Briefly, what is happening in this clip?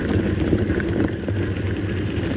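Mountain bike rolling along a dirt road: continuous tyre crunch on loose dirt and gravel, with steady rattling of the bike over the bumps.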